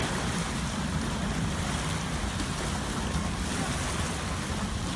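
Steady wind rumbling on the microphone, with waves washing against a rocky shoreline.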